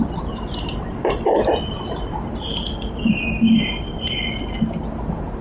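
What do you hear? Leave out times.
Small clicks and rustles of hands working motorcycle wiring with a screwdriver, handling wires, plastic connectors and a rubber terminal cover.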